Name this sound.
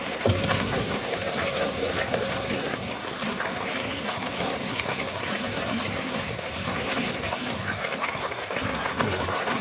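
frying food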